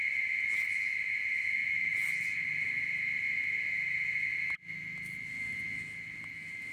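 Steady, high-pitched, unbroken insect chirring, which cuts out for an instant about four and a half seconds in.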